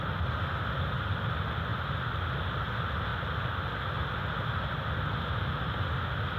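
Steady, even rushing noise with no distinct sounds standing out: the outdoor nest-cam microphone's background noise.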